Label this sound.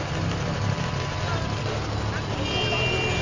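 crowd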